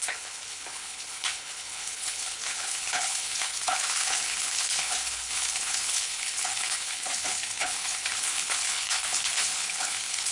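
Chopped onions and curry leaves sizzling in hot oil in a nonstick pan, with a wooden spatula scraping and knocking against the pan as they are stirred. The sizzle grows louder about three and a half seconds in, with many small crackles throughout.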